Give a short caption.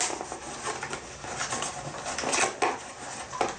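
Kitchen knife scraping and clicking against a plastic food tray as minced meat is cut and pried loose, in a run of irregular scrapes and taps.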